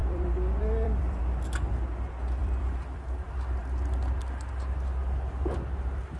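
Steady low rumble under a few light clicks and taps as hands work the radiator and condenser bracket into place. A short wavering hum comes about a second in.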